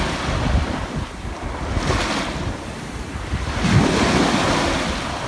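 Shallow surf washing up over wet sand at the water's edge, surging and fading several times and loudest about two-thirds of the way in, with wind buffeting the microphone.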